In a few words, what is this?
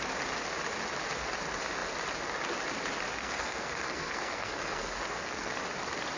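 audience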